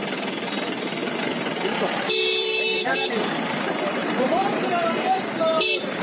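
Street crowd commotion with indistinct voices around a police jeep, broken by a vehicle horn honking for under a second about two seconds in, a short toot just after, and another short toot near the end.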